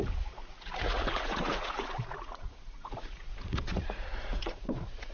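Hooked largemouth bass splashing at the surface, the splash strongest about half a second in, before it is swung up out of the water on the line. Scattered short knocks and clicks run through it.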